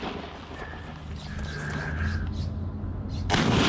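A single shotgun shot about three and a half seconds in: one sharp, loud report with a short echo trailing after it.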